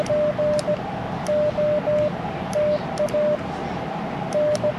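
Morse code (CW) from the Elecraft KX2 transceiver's speaker: a single steady tone keyed on and off in dots and dashes, sent by hand with a paddle. It comes in four short groups about a second apart, as when calling for contacts.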